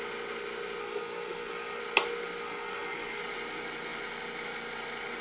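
Steady electrical hum made of several steady tones from a running SCR and SIDAC capacitor-dump pulse circuit, with one sharp click about two seconds in.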